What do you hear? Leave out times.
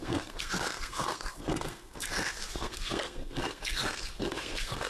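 Close-miked biting and chewing of hard crushed ice: a fast, irregular series of sharp crunches and cracks as the ice breaks between the teeth.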